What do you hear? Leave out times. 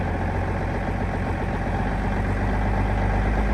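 Big cam Cummins diesel in a Peterbilt 359 running on its freshly rebuilt PT fuel pump. The engine note rises and falls.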